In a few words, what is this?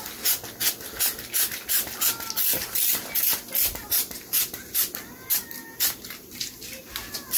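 spray bottle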